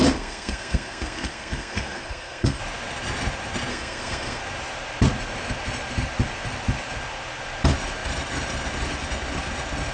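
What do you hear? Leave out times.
A pigment muller on a glass slab.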